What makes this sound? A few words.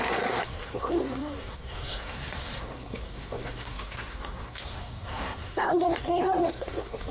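boiling pot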